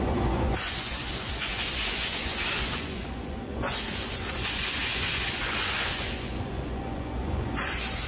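Compressed-air blow gun hissing in three sharp bursts, each starting with a click as the trigger opens, blowing chips and coolant off freshly turned parts at a CNC lathe.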